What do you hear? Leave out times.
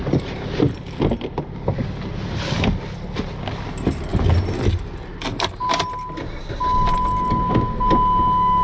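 Recovery winching of a stuck Jeep.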